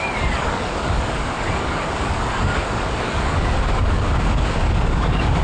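Wind buffeting the microphone: a gusty, low rumbling noise that grows stronger about three and a half seconds in.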